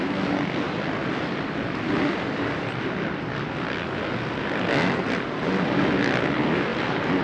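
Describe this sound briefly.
Supercross dirt bikes racing around the track, their engines revving up and down in overlapping waves.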